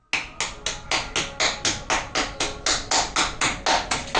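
Palms slapping a ball of maize-flour roti dough, patting it out by hand into a flatbread: a steady run of quick pats, about four a second.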